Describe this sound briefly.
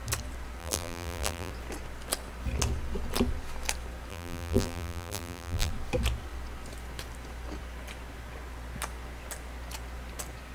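Close-miked chewing of a fish cake with rice cake inside, a dense, hard-to-swallow mouthful.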